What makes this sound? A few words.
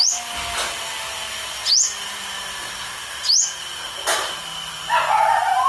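sunbird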